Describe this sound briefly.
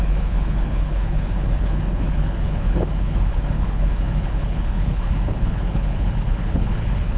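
Inside a MAN NL243 CNG low-floor city bus under way: a steady low drone from its natural-gas engine, drivetrain and tyres, with a light rattle of fittings now and then.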